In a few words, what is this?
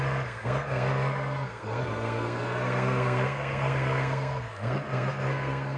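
diesel engine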